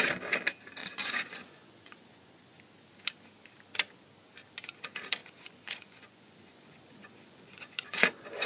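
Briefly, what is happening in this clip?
Scattered light clicks and taps of metal pliers tips against a small circuit board and its plastic housing, coming irregularly in ones and small clusters, as the board's capacitors are shorted out to discharge them.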